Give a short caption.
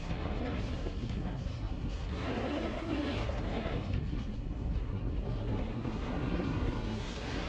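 Wind rushing over the microphone on a downhill ski run.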